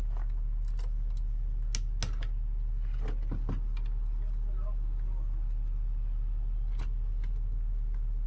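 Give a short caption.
Small metal breaker lug parts and a ratchet with a hex bit clinking and clicking as the lugs are unscrewed and lifted off a bolt-in breaker: scattered sharp metallic clinks over a loud, steady low rumble.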